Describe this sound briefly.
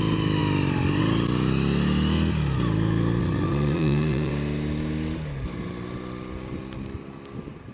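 Small Honda Rebel 250 motorcycle accelerating through the gears.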